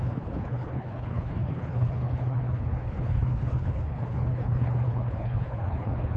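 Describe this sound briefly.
Wind buffeting the microphone in uneven gusts, over the rush of river water.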